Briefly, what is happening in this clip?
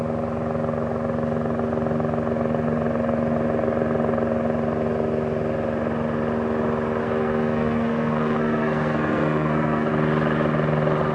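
Aérospatiale AS 350 B Ecureuil single-turbine helicopter flying past.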